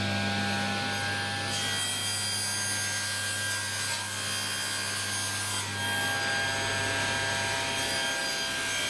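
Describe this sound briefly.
Table saw running and cutting through plywood and laminate-faced sheet stock, a dense steady cutting noise over the motor's hum.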